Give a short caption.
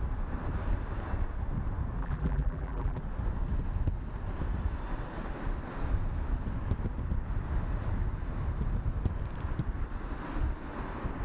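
Wind buffeting the microphone: a loud, gusting low rumble with an unsteady hiss above it.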